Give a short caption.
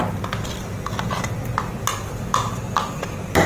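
Steel spoon stirring chicken pieces through a thick yogurt marinade in a stainless steel bowl: wet squelching with irregular clinks and scrapes of metal on metal.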